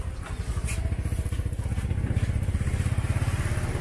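A small motorcycle engine running close by, with a fast, even pulsing that swells a little in the middle.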